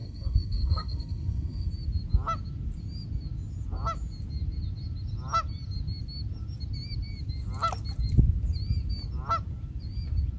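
A bird honking: about six short, harsh calls, roughly one every second and a half. Under them run a thin, steady, high chirring and a low rumble.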